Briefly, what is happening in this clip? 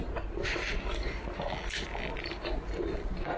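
A person chewing and eating soft seafood pieces, with many small irregular wet mouth clicks and smacks throughout.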